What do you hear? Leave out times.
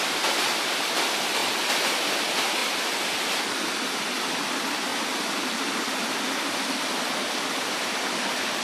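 Water from a tiered limestone waterfall cascading into pools: a steady rushing noise that changes character a few times.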